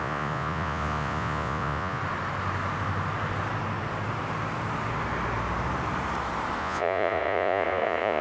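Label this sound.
jet engine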